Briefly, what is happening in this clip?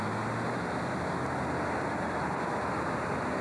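A car's engine and road noise heard from inside the moving car.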